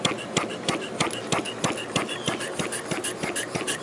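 Homemade piston steam engine running on compressed air at a couple of pounds of pressure, beating out a steady, even rhythm of sharp exhaust pulses and valve clicks at about three a second.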